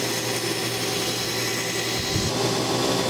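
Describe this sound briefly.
Belt grinder running steadily while a forged steel knife blank is pressed against the belt on its contact wheel: an even grinding noise as the blade's profile is rough-ground before hardening.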